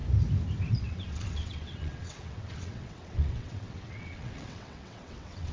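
Outdoor golf-course ambience: wind rumbling on the microphone in gusts, with a few short bird chirps.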